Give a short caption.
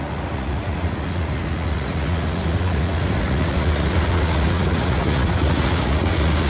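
Freight cars of a Union Pacific manifest train rolling past steadily, steel wheels running on the rails with a continuous low rumble.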